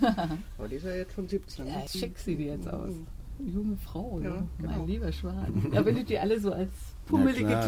Harrys Hamburger Hafenbasar
Aus der Serie "Immobilien & Verbrechen". Die geheimen Kellersysteme von St. Pauli und ihre Erfinderinnen.
Keywords: Gentrifizierung, St. Pauli, Chinatown, Hafenstraße, NoBNQ - Kein Bernhard Nocht Quartier
Hamburg, Germany, 31 October